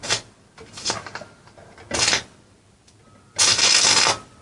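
Electric arcs crackling as the bare copper wire end of a switch-mode power supply's output lead is touched to a metal plate. There are several short sputtering bursts, and the longest and loudest comes about three and a half seconds in.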